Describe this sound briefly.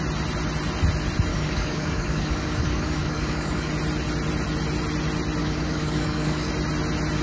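Truck-mounted crane's engine running steadily with a constant low hum while the crane holds and slews a hot tub on its hook. A few short knocks are heard now and then.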